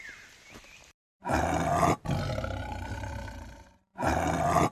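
Two long tiger roars, each starting and stopping abruptly, with a moment of dead silence before each one.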